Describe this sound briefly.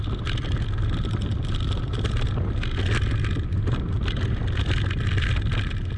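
Wind buffeting the microphone and mountain bike tyres rolling over a dirt trail: a steady low rumble.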